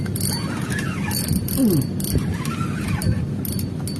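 Spinning reel cranked in spells as a hooked fish pulls on the bent rod, over a steady low hum, with a short falling squeal about one and a half seconds in.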